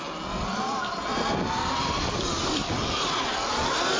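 Sur-Ron X Light Bee electric dirt bike's motor whining under hard throttle as it climbs through soft sand, the pitch rising and falling with the throttle. Wind buffets the microphone underneath.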